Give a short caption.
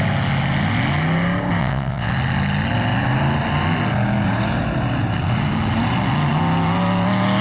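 Demolition derby cars' engines revving hard, their pitch rising and falling again and again as the cars drive around the arena.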